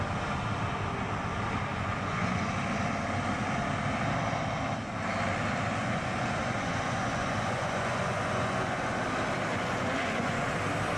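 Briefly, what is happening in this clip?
Heavy diesel engines of large farm machinery running steadily: a John Deere 9RX four-track tractor pulling a grain cart across the harvested corn field, with a corn combine working in the field.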